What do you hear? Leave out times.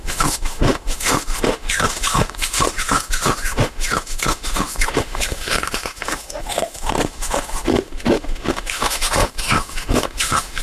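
Hard clear ice being bitten and crunched between the teeth: a dense, continuous run of sharp cracks and crunches.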